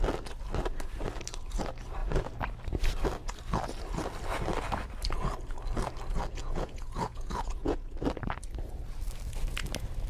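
Close-miked biting and chewing of powdery shaved ice dusted with matcha powder: a dense run of irregular, sharp crunches and crackles.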